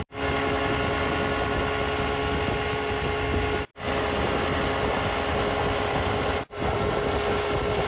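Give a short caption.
Mercury outboard motor running steadily at towing speed, with wind and rushing water.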